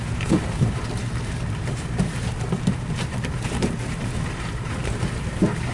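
Light rustling and scattered small clicks and knocks as a foil-jacketed flexible return air duct is worked onto the sheet-metal collar of a return air box, over a steady low hum.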